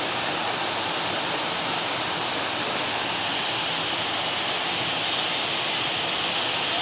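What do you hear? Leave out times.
Heavy rain falling steadily, a continuous, even rush of downpour.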